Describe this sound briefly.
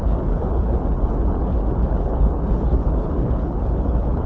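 Steady low rumbling wind noise, heaviest in the bass and fluttering in level without a break.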